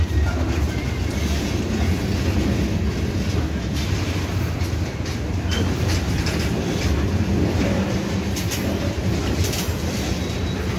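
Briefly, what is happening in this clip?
Freight train of covered hopper cars rolling past at close range.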